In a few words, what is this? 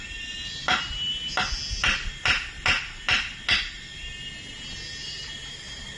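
hammer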